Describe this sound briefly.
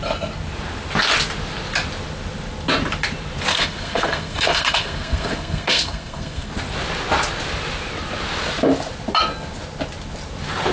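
Bottles, jars and small containers set down one by one on a rough wooden shelf: a string of separate knocks and clinks.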